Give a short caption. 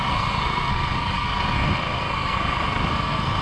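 Small motorcycle riding along a dirt road: the engine runs steadily at cruising speed under tyre and wind noise, with a steady whine running through it.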